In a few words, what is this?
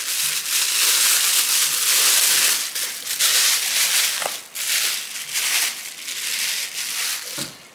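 plastic bag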